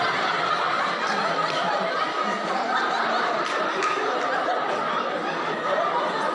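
A crowd laughing and chattering, many voices overlapping.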